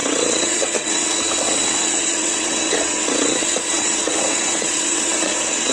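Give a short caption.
Silver Crest electric hand mixer running steadily with a whine as its twin beaters whip sponge-cake batter in a bowl.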